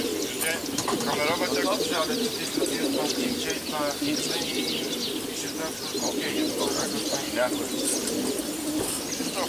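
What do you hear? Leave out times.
Many racing pigeons cooing together in the crates of a pigeon transport truck, a steady dense murmur of coos, with small birds chirping over it.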